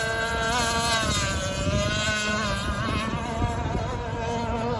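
Enforcer Stingray RC hydroplane running at speed on plane: a high motor whine whose pitch wavers and glides down about half a second in, with low wind rumble on the microphone.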